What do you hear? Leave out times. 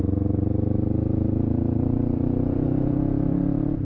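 Kawasaki Ninja 250 FI's parallel-twin engine running under way, its pitch climbing gradually as the bike pulls.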